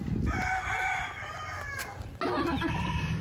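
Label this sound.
rooster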